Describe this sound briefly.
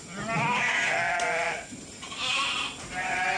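Sheep bleating repeatedly: a series of long, quavering bleats, one after another, from a flock walking in single file.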